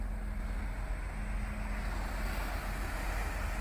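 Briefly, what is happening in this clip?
Large ro-ro ferry's engines humming steadily as it berths.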